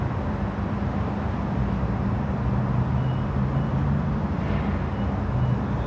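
South Western Railway Class 444 Siemens Desiro electric multiple unit standing at the platform, its onboard equipment giving a steady hum with a low drone underneath.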